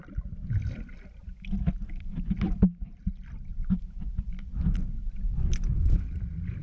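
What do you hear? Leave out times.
A swimmer's front crawl heard through a handheld waterproof camera partly underwater.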